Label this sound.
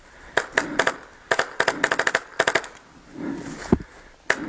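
paintball gun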